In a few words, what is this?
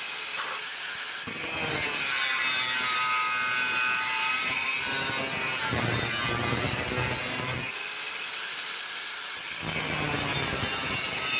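angle grinder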